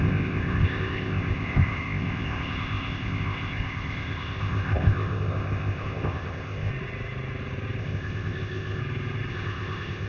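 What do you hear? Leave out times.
ATV engine running steadily while riding, its pitch rising and dipping slightly, with a few short sharp knocks.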